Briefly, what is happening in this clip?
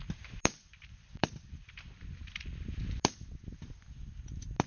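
Rifle shots from a line of competitors firing a slow-fire prone string.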